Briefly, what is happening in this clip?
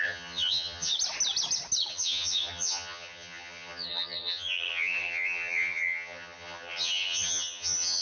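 Small songbirds singing a fast, varied string of sharp chirps, trills and whistled notes, phrase after phrase with short gaps between; some runs drop in pitch and others sweep up.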